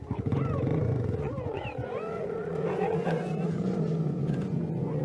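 Cheetahs calling: several short high chirps that rise and fall in pitch, scattered through the middle, over a steady low hum.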